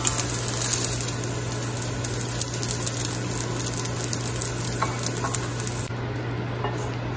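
Kimchi fried rice sizzling in a stainless steel frying pan, with scattered light scrapes and taps of a metal slotted spatula as the rice is scooped out of the pan.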